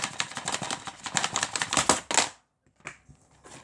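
Handling noise from a DVD case being gripped, turned and moved over a wooden floor: a fast run of plastic clicks and scrapes that stops about two and a half seconds in, then a few faint taps.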